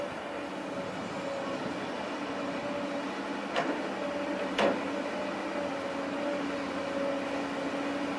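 Long-reach hydraulic excavator running steadily, its engine and hydraulics giving a continuous machine noise with a faint whine. Two sharp knocks come about three and a half and four and a half seconds in, the second the louder.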